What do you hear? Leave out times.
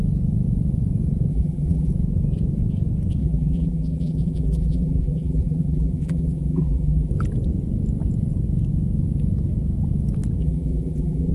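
Wind buffeting the microphone as a steady low rumble, with faint scattered clicks and ticks from hands handling a fishing hook, line and pole rod.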